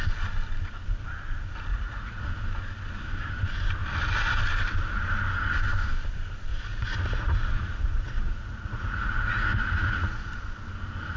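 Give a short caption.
Skis hissing through snow while wind rushes over the action camera's microphone, a steady low rumble with a hiss that swells several times.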